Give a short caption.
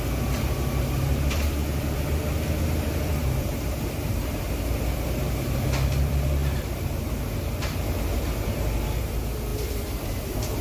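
Volvo B9TL double-decker bus's six-cylinder diesel engine driving, heard from inside the passenger saloon: a steady low drone that swells and eases in places as the bus pulls. Occasional sharp clicks and rattles from interior fittings.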